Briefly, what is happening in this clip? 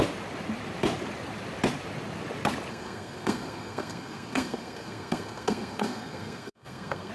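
Steady rushing of a stream.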